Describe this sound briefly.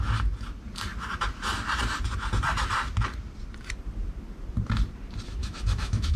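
Fingers rubbing and scratching strips of masking tape down onto a wooden panel.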